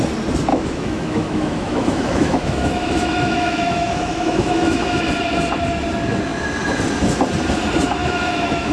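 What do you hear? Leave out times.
ICE 3 high-speed electric train pulling out.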